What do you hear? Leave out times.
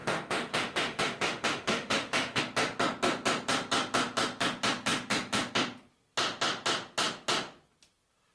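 Small hammer peening the snipped end of a copper boat nail over its rove, with a dolly held against the nail head on the other side, to set a clinker-plank rivet. It comes as short runs of light, quick taps.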